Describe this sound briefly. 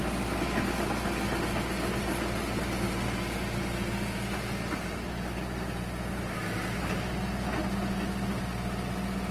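Hitachi Zaxis 120 excavator's diesel engine running steadily with an even hum as the machine travels on its tracks.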